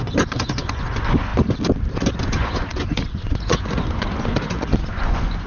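Irregular light metal clicks and knocks as nuts are hand-tightened on a solar panel's mounting brackets and the panel frame is handled.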